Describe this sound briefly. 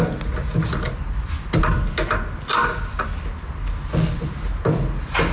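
Irregular clicks, taps and scraping of pliers working the cable terminal nut on a small gas engine's starter motor, as the positive battery cable is fastened.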